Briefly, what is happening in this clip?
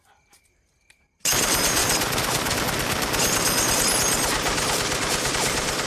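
Several men laughing, a short hush.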